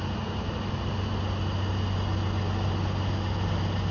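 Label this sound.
truck engine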